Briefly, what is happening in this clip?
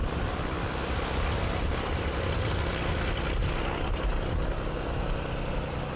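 Beechcraft A36 Bonanza's piston engine and propeller running steadily at low taxiing power.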